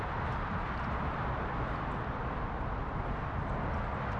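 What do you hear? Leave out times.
Steady, loud rushing noise on a kayak-mounted GoPro's microphone, the buffeting of wind mixed with water moving around the kayak, with a few faint ticks.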